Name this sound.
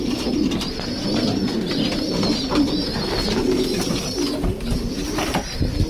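pigeon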